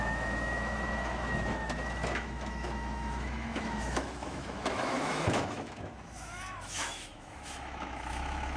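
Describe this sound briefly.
Automated side-loading garbage trucks at work: diesel engine running under load, the hydraulic lift arm whining as it raises and dumps carts, repeated clanks and bangs of the carts slamming against the hopper, and hisses of air brakes.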